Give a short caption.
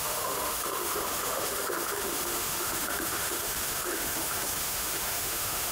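Coffee pouring from a GSI JavaPress French press into a ceramic mug: a steady stream splashing into the mug as it fills.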